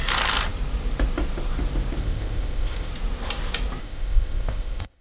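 Light clicks and small knocks of hand tools and a screw being worked into a plastic part, with a short rasping burst about half a second in. The sound cuts out to dead silence near the end.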